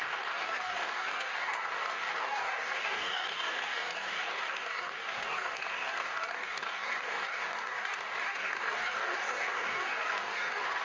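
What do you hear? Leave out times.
Theatre audience applauding steadily, with a few cheers rising above the clapping.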